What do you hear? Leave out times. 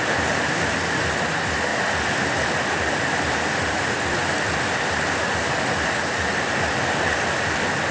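Fast-flowing river rushing steadily over rocks.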